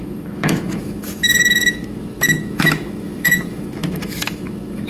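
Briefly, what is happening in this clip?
Non-contact voltage tester beeping as it detects live voltage at the pulled-out switch.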